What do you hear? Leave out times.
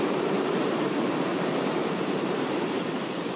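A train running along the platform, its rumble slowly easing.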